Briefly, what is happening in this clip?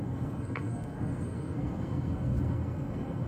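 Steady low rumble of road and engine noise inside a moving car.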